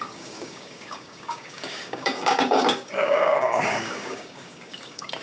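Metal engine parts of a disassembled Suzuki FZ50 moped engine being handled: a quick run of metallic clinks about two seconds in, then a short rattling scrape.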